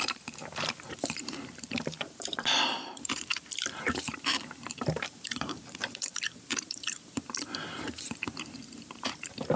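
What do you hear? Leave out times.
Close-miked slurping of jjajangmyeon noodles in thick black bean sauce, with wet chewing and smacking between mouthfuls. Several loud slurps stand out among the steady clicky chewing.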